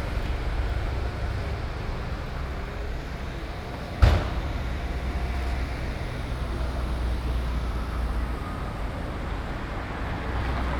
"It’s five o’clock on Thursday with bells, post-carding and howling dog in the time of COVID19" Soundwalk
Chapter XC of Ascolto il tuo cuore, città. I listen to your heart, city
Thursday, May 28th 2020. San Salvario district Turin, walking to Corso Vittorio Emanuele II and back, seventy-nine days after (but day twenty-five of Phase II and day twelve of Phase IIB and day six of Phase IIC) of emergency disposition due to the epidemic of COVID19.
Start at 4:50 p.m. end at 5:19 p.m. duration of recording 29’13”
The entire path is associated with a synchronized GPS track recorded in the (kmz, kml, gpx) files downloadable here:
28 May 2020, ~17:00